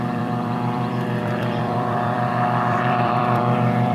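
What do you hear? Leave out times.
Light autogyro in flight: its piston engine and propeller drone steadily as an even, pitched hum, swelling a little in loudness a couple of times.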